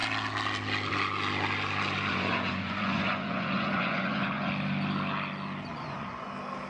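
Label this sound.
aircraft engine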